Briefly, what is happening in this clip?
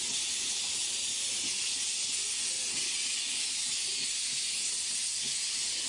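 Steam hissing steadily from around the cylinders of SKGLB No. 12, a 760 mm narrow-gauge steam tank locomotive, as it moves slowly with its cylinder drain cocks open.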